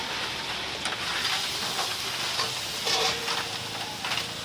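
Steady hiss from a bed of burning charcoal in a grill box as the coals are stirred, with a few short clinks and scrapes.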